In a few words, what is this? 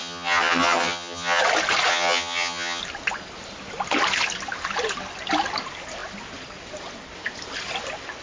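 water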